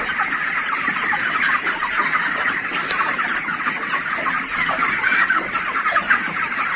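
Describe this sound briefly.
A dense flock of young broiler chickens calling continuously, many high-pitched chirps overlapping into a steady chorus.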